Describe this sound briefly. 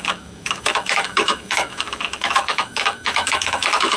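Typing on a computer keyboard.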